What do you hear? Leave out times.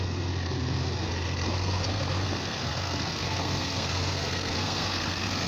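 JCB 3DX backhoe loader's diesel engine running at work, its revs rising and falling several times.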